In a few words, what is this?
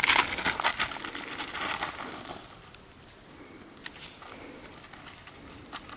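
dog footsteps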